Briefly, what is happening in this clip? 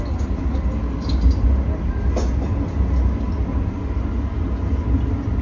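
Water running from a tap into a stainless-steel washbasin and splashing over hands being washed, over a steady low rumble.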